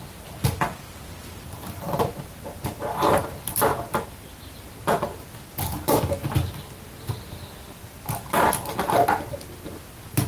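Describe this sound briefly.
K'nex plastic rods and connectors clicking and snapping into place as a model is put together by hand. The clicks and light rattles come at irregular intervals, a few in quick clusters.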